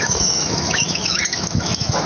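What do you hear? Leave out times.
A flock of budgerigars chattering with constant quick chirps and squawks. Wings flap as they jostle at a seed bowl.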